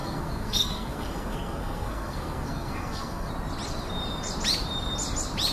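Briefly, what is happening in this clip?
Wild birds chirping in scattered clusters of short, sharp calls and quick sweeping notes, over a steady low rushing background.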